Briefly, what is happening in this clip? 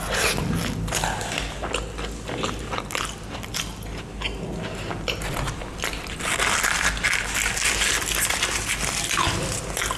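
Close-miked eating sounds of luchi (deep-fried puffed bread) with spicy potato curry.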